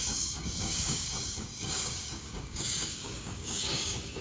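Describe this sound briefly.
Steam tank locomotive pulling a train away from a standstill: hissing steam.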